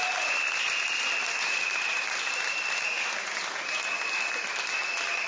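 An audience applauding in a hall after a speech, dense clapping with a high, steady tone running through most of it.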